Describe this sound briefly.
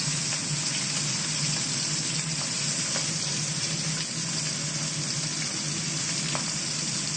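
Pieces of scabbard fish sizzling steadily in shallow oil in a wok, over a steady low hum.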